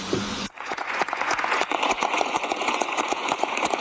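A crowd of members of Parliament applauding, many hands clapping in a dense, steady patter. There is a brief drop about a second in.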